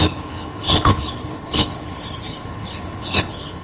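A handful of faint, sharp clicks as the plastic release clips on ignition coil wiring connectors are pressed and the connectors pulled off, with pauses of near silence between them.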